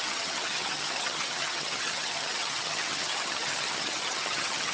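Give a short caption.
Running water, a steady, even rush like a stream, with no change in level.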